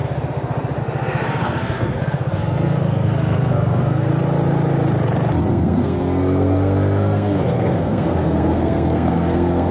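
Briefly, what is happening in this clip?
Motorcycle engine running on the move, its pitch climbing and dropping as the bike speeds up and changes gear.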